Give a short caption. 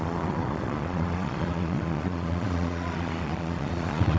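A steady low rumble.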